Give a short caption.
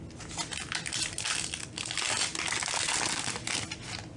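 Foil trading-card packs and a cardboard Panini Mosaic card box being handled and opened: irregular crinkling and tearing of pack wrappers, with sharp clicks and knocks from the cardboard.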